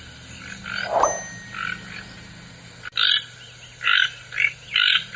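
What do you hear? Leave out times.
A toucan calling.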